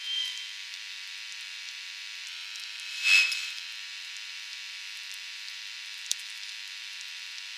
Atkočiškės, Lithuania, electromagnetic cars
electromagnetic listening device Priezor at the road. listening to the cars passing by. I have used eq on this recording slightly removing hum from near power line
3 May